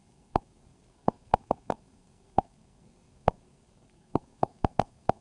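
Nvidia Shield Android TV menu navigation clicks: about fourteen short, sharp ticks at uneven spacing, some in quick runs, as the menu focus steps through the settings and app list.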